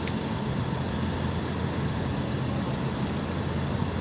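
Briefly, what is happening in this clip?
Steady low rumble of a large cruise ship's engines and machinery as P&O's Aurora passes close by under way.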